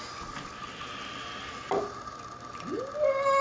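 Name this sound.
cat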